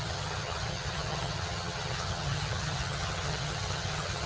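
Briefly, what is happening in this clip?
Steady, even background noise with a low rumble and no distinct events.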